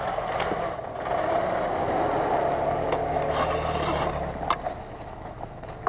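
Lada Niva's engine working under load as the 4x4 drives close past on a rough forest track, its tyres churning through leaves and mud, loudest about halfway through as it passes nearest. A few sharp cracks sound over it.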